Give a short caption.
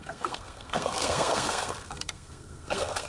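A hooked bull redfish thrashing and splashing at the surface beside a boat, in irregular surges, with scattered sharp knocks on the boat.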